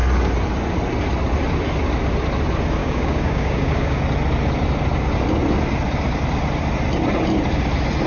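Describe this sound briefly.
Atlas 1704 wheeled excavator's diesel engine running steadily.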